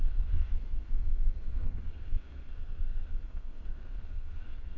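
Wind buffeting a GoPro action camera's microphone while riding a bicycle, a steady gusty low rumble.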